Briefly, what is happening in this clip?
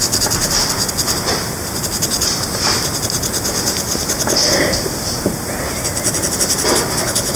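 Sharpie permanent marker scratching over the surface of a painted rock in quick, repeated back-and-forth colouring strokes.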